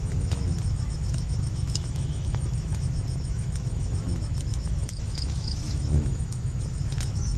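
Burning grass and brush crackling with scattered sharp snaps, over a steady high insect chirring and a low rumble.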